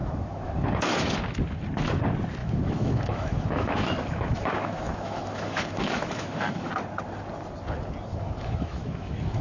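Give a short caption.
Gunshots from a shooter firing at distant targets.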